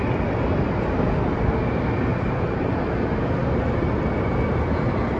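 Steady background din of a large indoor amusement park hall, with a faint high tone that comes and goes.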